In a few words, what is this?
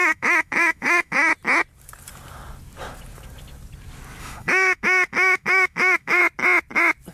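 duck call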